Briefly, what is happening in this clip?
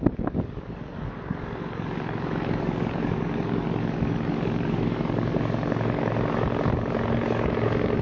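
Wind buffeting the microphone.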